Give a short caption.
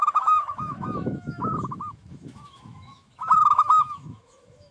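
Zebra dove (perkutut) cooing.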